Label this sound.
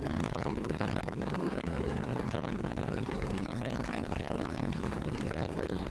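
RC airplane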